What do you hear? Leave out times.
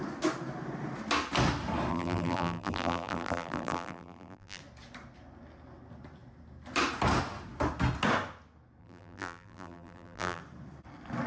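Skateboard wheels rolling on a concrete garage floor, broken by repeated sharp pops and clacks as the board is snapped, lands and strikes a wooden ledge.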